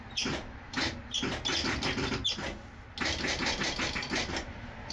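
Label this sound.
engine starter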